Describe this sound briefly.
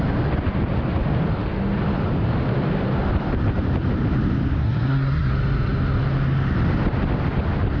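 Jet boat's engine running hard at speed, its pitch rising and falling as the throttle changes, under a steady rush of water spray and wind.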